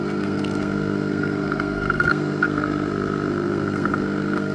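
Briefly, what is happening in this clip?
Espresso machine pump humming steadily while it pulls a shot.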